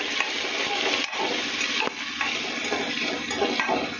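Chopped onions sizzling in hot oil in a pressure cooker while a spoon stirs them, scraping and knocking against the pot now and then.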